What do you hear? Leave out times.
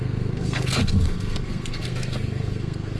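Small outrigger fishing boat's engine running steadily at low speed.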